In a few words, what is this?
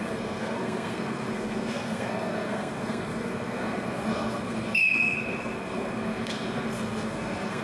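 whistle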